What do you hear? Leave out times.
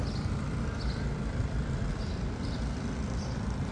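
Outdoor street ambience: a steady low engine hum of traffic and running motors.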